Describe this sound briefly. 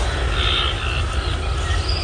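Rural outdoor ambience.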